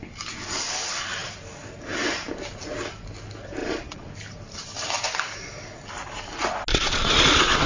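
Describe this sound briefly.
Close-miked crunching and chewing of mouthfuls of shaved ice and freezer frost: a dense run of crackling bites.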